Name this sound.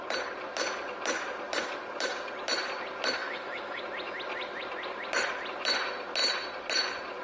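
anvil hammering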